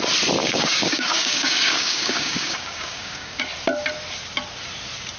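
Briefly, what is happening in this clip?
Wooden spoon stirring freshly added chopped tomatoes into onions frying in oil in an aluminium pot, with scraping and sizzling.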